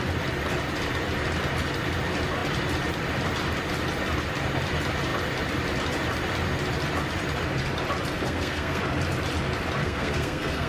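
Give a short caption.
Belt-driven machine tools of an old line-shaft machine shop running: a steady mechanical clatter of gears, belts and pulleys with a low hum underneath.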